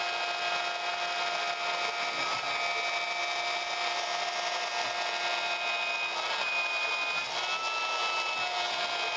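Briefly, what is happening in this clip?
High-speed auxiliary spindle on a G0704 milling machine, cutting aluminium plate at a 50 inch-per-minute feed. It runs with a loud, steady high whine that dips briefly in pitch several times.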